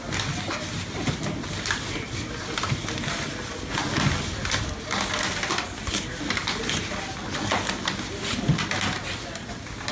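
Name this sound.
newspaper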